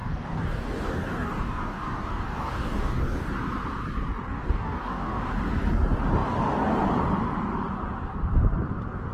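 Cars passing on the road alongside, with tyre and engine noise swelling to a peak about five and a half to six and a half seconds in. Gusty wind rumbles on the microphone, and there is a brief low thump near the end.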